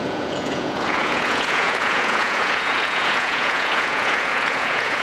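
Audience applauding, swelling in suddenly about half a second in and then keeping up steadily.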